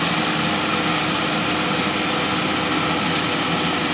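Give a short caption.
Rice combine harvester running steadily: a constant engine drone with the hum of its cutting and threshing machinery.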